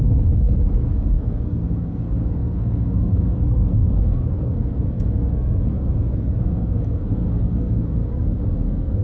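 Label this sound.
car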